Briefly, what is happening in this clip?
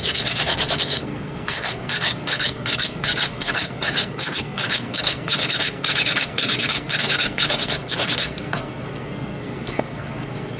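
Hand nail file, 180-grit side, rasping back and forth over set acrylic on an artificial nail tip in quick, even strokes, smoothing it down.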